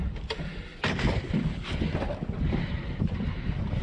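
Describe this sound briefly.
Wind and water noise aboard a small open fishing boat.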